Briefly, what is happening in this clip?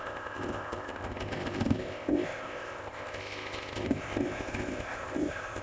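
Enduro dirt bike engine running under load on a rocky trail climb, revved up and down repeatedly with rising and falling pitch.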